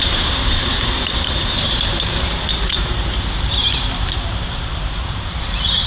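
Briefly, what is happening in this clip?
Maxitrak Planet 5-inch-gauge battery-electric locomotive running on its own around the track, with a steady high whine and scattered clicks of its wheels over the rail joints, under a low rumble.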